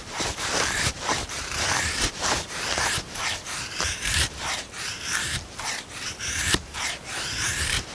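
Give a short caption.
A Battle Horse Knives Battlelore knife shaving thin curls down a split wooden stick to make a feather stick: a quick, steady run of short scraping strokes of steel on wood.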